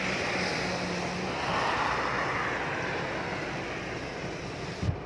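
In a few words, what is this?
rain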